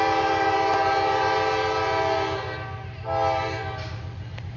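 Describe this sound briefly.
Norfolk Southern diesel freight locomotive's multi-tone air horn sounding three blasts, long, shorter.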